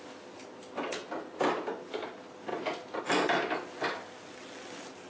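Plastic handpieces of a hydrafacial beauty machine knocking and clicking as they are handled at the machine. There is a string of short knocks, the loudest about three seconds in, over a faint steady hum.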